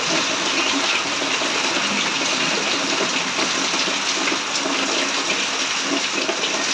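Steady rush of heavy rain pouring down and splashing, with small irregular spatters of water.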